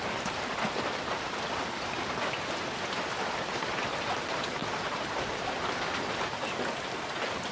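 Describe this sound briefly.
Ash gourd leaf and lentil pakoras deep-frying in a pan of hot oil, sizzling steadily with scattered small crackles.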